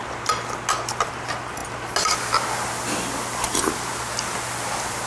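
Metal spoon clinking and tapping against bowls and dishes: a handful of short, sharp clicks, the loudest a quick cluster a little before halfway, over a faint steady low hum.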